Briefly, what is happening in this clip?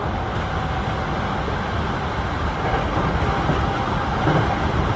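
Hankyu Kobe Line electric train running at speed, heard from inside the front car.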